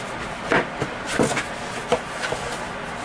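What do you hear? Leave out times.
Cardboard shipping case being opened by hand: scattered scrapes, taps and rustles of cardboard as it is slit and its flaps are pulled open.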